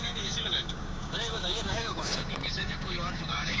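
Voices talking in the background over a steady low rumble, with a single sharp click about two and a half seconds in.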